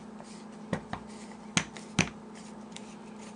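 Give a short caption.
Hands unscrewing the head of an aluminium Mag-Lite D-cell flashlight: scattered clicks and light scrapes from the threads and grip.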